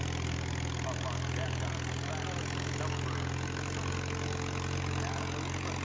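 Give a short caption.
Old farm tractor engine running steadily under load as it pulls a weight-transfer sled at a slow, even pace, with voices in the background.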